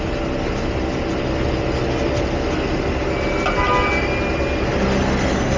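A steady low mechanical hum. About three and a half seconds in there is a single sharp click followed by a brief high beep.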